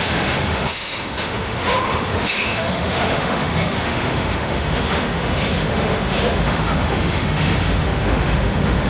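Covered hopper cars of a Canadian Pacific freight train rolling past: a steady rumble of steel wheels on the rails, with brief high wheel squeals a few times.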